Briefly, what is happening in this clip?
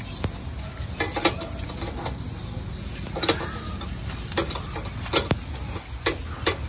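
Metal tongs clicking and scraping against a wire grill rack as grilled fish are picked up, a scattered series of sharp clicks over a steady low background noise.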